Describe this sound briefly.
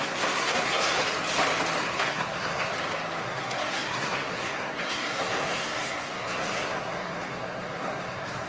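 Excavator demolition grapple crunching and breaking concrete and building debris in several loud, crackling bursts, with the machines' engines running steadily underneath.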